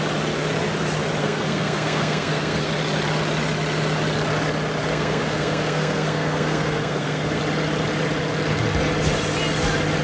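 Nanchang CJ-6's nine-cylinder radial engine and propeller droning steadily in flight, heard from inside the cockpit with a constant rush of wind noise.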